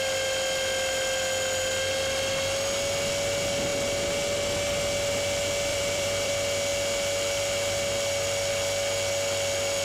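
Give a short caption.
A radio-controlled plane's motor and propeller running as one steady, very loud whine, heard right at the onboard camera.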